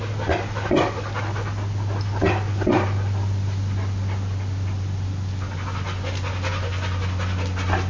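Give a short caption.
A harlequin Great Dane panting.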